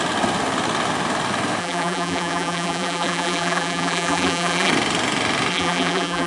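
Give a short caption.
Engine of a motorised outrigger fishing boat running steadily, over the wash of breaking surf.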